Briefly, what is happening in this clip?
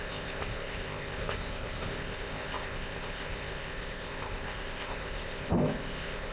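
Steady hiss of room tone and recording noise.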